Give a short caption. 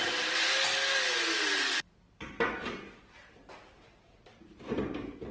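Angle grinder cutting steel square tubing, its whine dropping in pitch as it bites.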